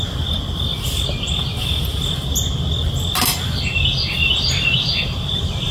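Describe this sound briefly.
Night insects trill steadily in a fast, even pulse, with many shorter chirps over a low, steady background rumble.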